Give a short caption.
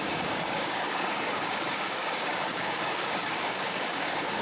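Small benchtop wood lathe running, with abrasive paper held against the spinning mahogany handle: a steady motor hum under the hiss of sanding.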